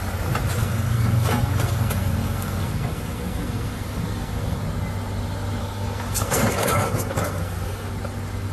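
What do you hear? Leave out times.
Vehicle engines and clatter on a rough dirt road.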